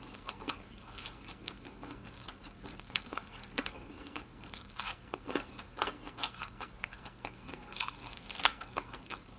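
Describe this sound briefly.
Biting into and chewing extra-crispy fried chicken: irregular crunches of the fried coating, spread across the whole stretch, between quieter chewing.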